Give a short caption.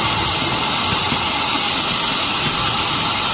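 Ride-on miniature railway train running along its narrow-gauge track: a steady rumble and hiss of the small wheels on the rails, with a few faint clicks late on.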